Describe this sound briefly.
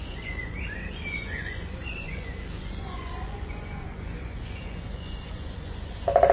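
Small birds chirping and twittering in the background over a steady low rumble.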